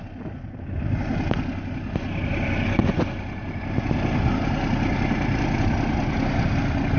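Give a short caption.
1988 Freightliner FLD 120 truck tractor's diesel engine idling steadily.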